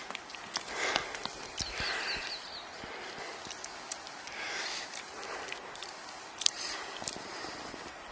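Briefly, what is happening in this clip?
Footsteps of a person hiking uphill over dry, rocky ground and scattered sticks, with the rustle of clothing and gear: irregular light ticks and scuffs throughout.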